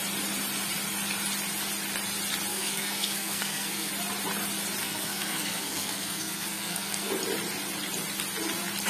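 Sliced spiny gourd frying in oil in an aluminium wok: a steady sizzle, with a constant low hum underneath.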